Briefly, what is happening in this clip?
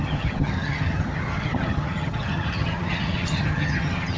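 A flock of waterbirds calling continuously over a low steady rumble, with a few sharp clicks.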